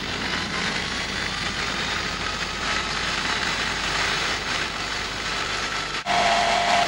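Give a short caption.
Electric hand drill running.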